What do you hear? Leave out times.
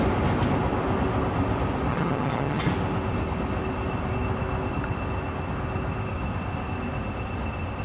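A heritage diesel locomotive passing, its engine running under power as the wheels click over rail joints.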